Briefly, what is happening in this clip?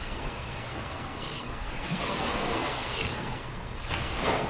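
Beach ambience: wind rumbling on the microphone under gentle surf that swells up a few times, with faint bird chirps.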